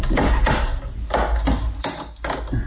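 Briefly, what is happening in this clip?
Plastic clip tabs of a BMW Mini's lower front bumper trim strip clicking and snapping as the strip is prised out of the bumper with a screwdriver. There are about ten irregular sharp clicks.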